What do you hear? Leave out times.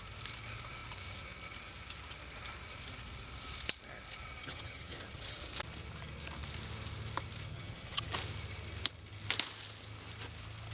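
Young African elephant browsing in dense bush: leaves rustle and twigs crackle and snap as its trunk pulls at the branches. A few sharper snaps stand out.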